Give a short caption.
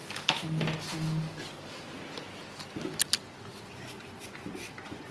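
A husky in labour shifting and licking on blankets in a whelping box: soft rustling and handling noises with a few sharp clicks.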